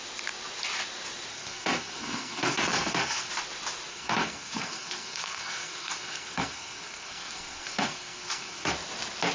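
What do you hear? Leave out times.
Aluminium-framed hard carrying case being opened by hand.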